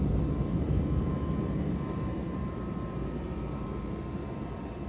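Steady mechanical rumble with a faint whine, gradually fading.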